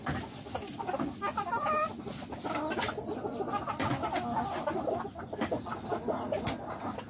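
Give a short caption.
A small flock of silkie chickens clucking while feeding.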